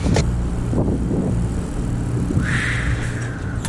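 A steady low engine rumble, like a motor vehicle idling, runs under a few knocks and a brief rustle of trash being moved about inside a dumpster.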